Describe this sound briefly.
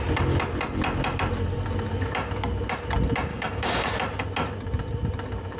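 Hand hammer striking a steel workpiece held in a lathe's chuck.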